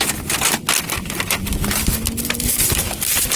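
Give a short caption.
Thin titanium sheet of a new roll-up stove chimney pipe being handled and rolled into a tube: a dense run of irregular metallic crinkles and clicks.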